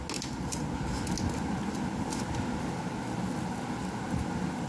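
Steady low background hum, like a fan running, with a few faint clicks and crackles in the first two seconds as hands handle a crisp fried potato cheese ball over a steel plate.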